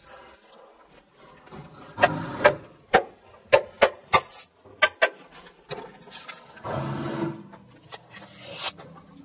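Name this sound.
hammer stapler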